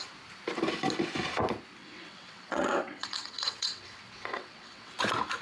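Metal clicks and clatter of hand tools on a small-engine carburetor as its float bowl is cracked loose and taken off, with the parts knocking against a wooden board. Irregular sharp clicks, the loudest about two and a half seconds in.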